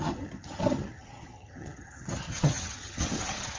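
Bubble-wrap packing plastic rustling and crinkling as it is lifted out of a cardboard box, with a few light taps. The crinkling grows steadier in the second half.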